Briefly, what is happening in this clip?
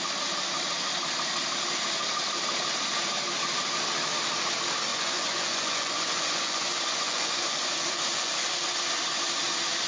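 Iveco Stralis truck's diesel engine idling as it creeps through an automated deluge wash, with water jets spraying steadily against its wheels and underbody.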